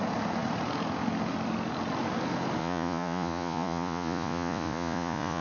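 Steady, dense road traffic: cars and vans driving past on a cobblestone roundabout, with engine hum and tyre noise blending into one continuous rumble.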